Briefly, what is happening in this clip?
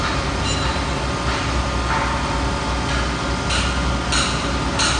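Demag AC 350 mobile crane's engine running steadily while it lowers a lattice crane section, with sharp knocks now and then, several in quick clusters.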